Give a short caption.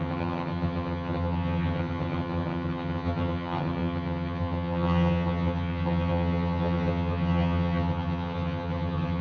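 JCB 3DX backhoe loader's diesel engine running under load as the backhoe arm digs.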